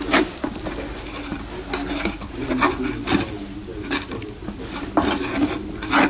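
Green plastic slotted spatula scraping and pushing food around a frying pan: a series of uneven scrapes, the loudest a little over four and a half seconds in.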